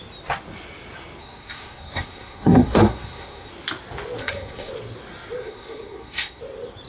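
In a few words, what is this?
birds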